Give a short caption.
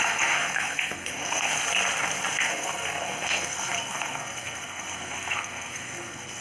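Bread slice going into oil heated fully on high flame in a kadhai.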